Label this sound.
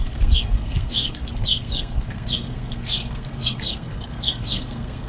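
finch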